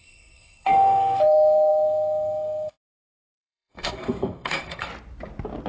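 Two-tone ding-dong doorbell rung once: a higher chime, then a lower one ringing out for about two seconds. After a short pause comes a run of clicks and knocks lasting nearly three seconds.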